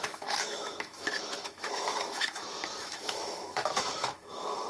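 Cardboard packaging and a plastic-wrapped USB cable being handled: uneven rustling and scraping with scattered sharp clicks and taps.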